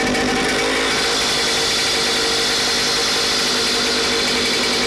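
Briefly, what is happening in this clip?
Yamaha 5 hp air-cooled outboard motor running steadily.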